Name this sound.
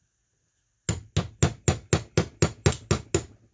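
hammer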